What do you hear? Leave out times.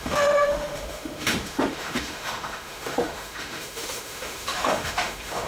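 Puppies playing and mouthing: scattered small clicks and scuffles.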